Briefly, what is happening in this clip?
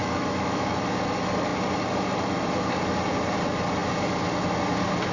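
Jenz HEM 561 Z wood chipper running loud and steady while a crane grapple feeds wood into it.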